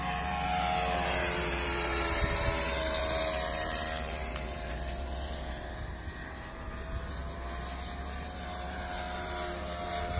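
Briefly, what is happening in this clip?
Radio-controlled model plane's freshly overhauled O.S. Alpha 81 glow engine buzzing in flight, its pitch sliding down and back up as the plane passes and manoeuvres overhead.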